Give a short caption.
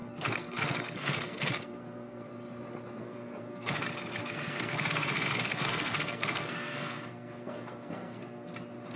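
Industrial post-bed sewing machine stitching a leather boot upper in short runs that stop and start, with a steady hum between runs.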